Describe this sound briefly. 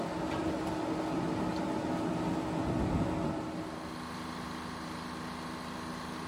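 Frick circular sawmill driven by a three-cylinder Detroit Diesel engine.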